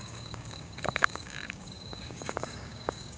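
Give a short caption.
Evening outdoor ambience: a cricket chirping in a steady, continuous high trill.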